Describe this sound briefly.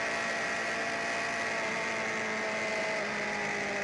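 Sportbike racing engine running at high revs, its pitch slowly rising and falling over a steady rushing hiss.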